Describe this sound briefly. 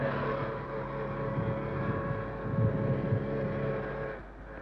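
Car engines running and accelerating on the road, in a string of shots cut together.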